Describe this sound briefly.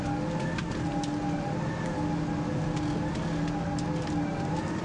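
Weiler S340 grapple skidder's diesel engine running steadily as the machine drives along dragging logs, a constant drone with a higher whine that wavers slightly in pitch above it. Scattered clicks and snaps come through over the engine.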